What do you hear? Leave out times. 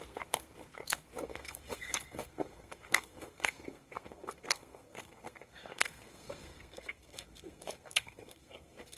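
A person eating close to the microphone: crisp crunches as food is bitten and chewed.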